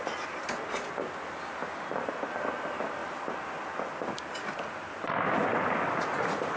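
Distant fireworks and firecrackers: scattered sharp pops, then about two-thirds of the way in one much louder bang that trails off slowly.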